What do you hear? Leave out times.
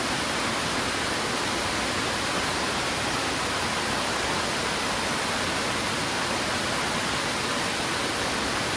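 Twin Falls, a waterfall cascading down rock ledges, making a steady, even rush of falling water with no breaks or changes.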